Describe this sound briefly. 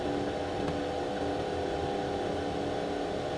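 Commercial batch freezer running, a steady mechanical hum with several held tones, as its dasher churns and pushes hard ice cream out of the spout.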